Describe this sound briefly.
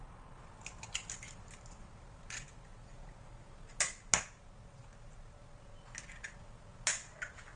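Eggs being tapped and cracked open over a bowl: a scattering of sharp taps and clicks of shell.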